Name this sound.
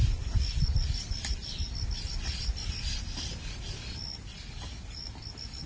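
insect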